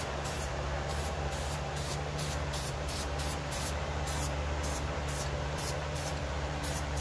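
Aerosol spray-paint can hissing as paint is sprayed, the hiss surging about three times a second as the can is worked over the part. A steady low hum runs underneath.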